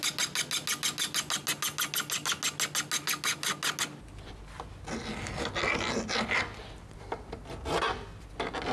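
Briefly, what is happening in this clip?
Hand file rasping back and forth on a small metal sprocket retaining plate clamped in a bench vise, rounding off its freshly cut edges. A few faint clicks come first as the plate is set.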